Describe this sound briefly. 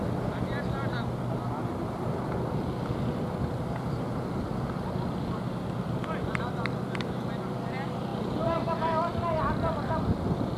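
Open-air ambience with wind on the microphone, distant voices and a faint steady low hum.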